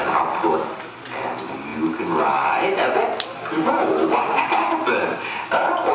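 Voices speaking in bursts of a second or so throughout, with no clear words.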